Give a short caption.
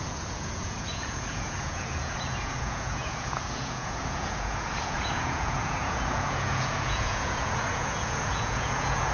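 A steady, high-pitched insect chorus over a low rumble on the microphone.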